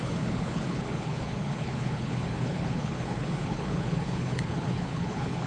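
Steady low hum of a building's air-conditioning and ventilation, even throughout, with a single faint tick about four and a half seconds in.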